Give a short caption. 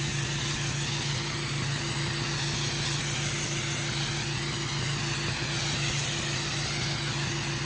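Gas-engine pressure washer running steadily, with the hiss of high-pressure water spraying onto concrete.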